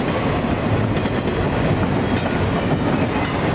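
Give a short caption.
Double-stack intermodal train's well cars rolling past close by: a steady, loud rumble of steel wheels on the rails that keeps up without a break.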